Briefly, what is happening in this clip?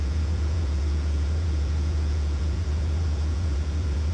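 Steady low drone of the stopped express train's diesel engine running at idle.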